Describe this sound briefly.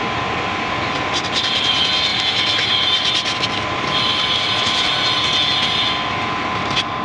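A steady mechanical drone from a running machine.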